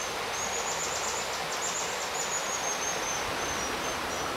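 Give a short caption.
Juvenile white-throated dippers giving a rapid series of thin, high-pitched begging calls over the steady rush of a fast stream.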